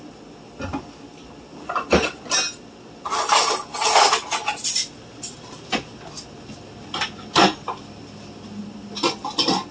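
Dishes and metal cutlery clinking and rattling as they are taken from a dish drain and put away. A scattered run of separate clinks, with a longer rattle of cutlery about two and a half to four and a half seconds in and one sharper clink about three-quarters of the way through.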